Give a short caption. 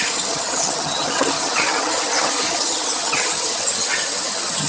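Honeybees buzzing at a busy hive entrance, a steady hum with short passing buzzes as foragers fly in and out.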